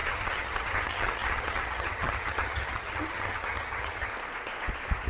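An audience clapping steadily, a dense patter of many hands that eases off slightly near the end, with a few low thumps.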